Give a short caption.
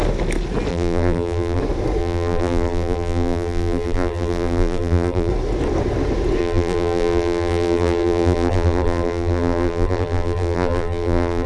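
Steady wind rushing over an action camera's microphone on a road bike in motion, with low road and tyre rumble underneath and a few faint clicks.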